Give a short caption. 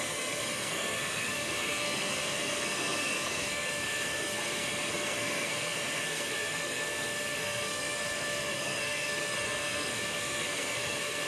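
Ozito wet and dry vacuum cleaner running steadily while its floor nozzle is pushed over carpet: a loud, even rush of air with a steady motor whine in it.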